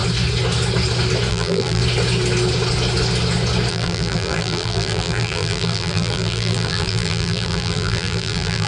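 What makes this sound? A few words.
running water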